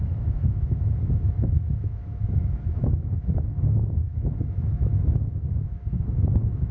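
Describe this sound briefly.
Rocket engine of a SpaceX reusable test rocket firing at liftoff, played from a video over a hall's loudspeakers.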